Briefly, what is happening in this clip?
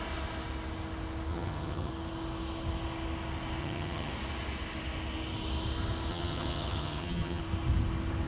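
Tarot 500 electric RC helicopter spooling up.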